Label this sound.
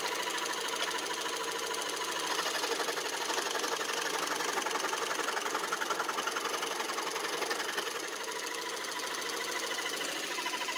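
scroll saw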